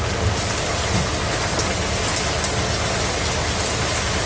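Rain falling steadily on a boat's deck hatch, heard from inside the cabin, with a steady low rumble underneath.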